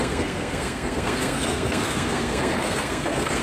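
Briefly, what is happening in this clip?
Railway coaches rolling past close below: a steady rumble of the running train with repeated wheel clacks over the rail joints.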